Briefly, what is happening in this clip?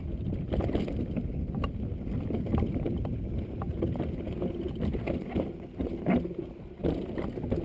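Mountain bike riding down a dirt singletrack, heard through a GoPro: tyre rumble and a steady stream of rattles and knocks from the bike over roots and bumps, with wind noise on the microphone.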